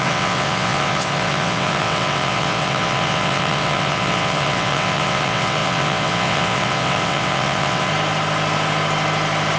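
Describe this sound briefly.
Ford 5610 tractor's four-cylinder diesel engine running steadily at constant speed.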